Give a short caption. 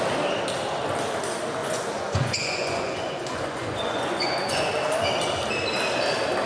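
Table tennis balls clicking off bats and tables, in quick irregular strings of short, high clicks from several tables. Voices murmur and echo in a large hall behind them.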